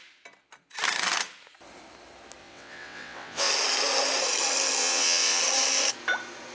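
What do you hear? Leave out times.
A few dead-blow hammer blows knocking a cast-iron V-belt pulley onto a shaft.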